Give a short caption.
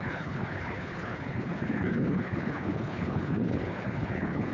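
Wind rumbling in gusts on the microphone over steady outdoor noise.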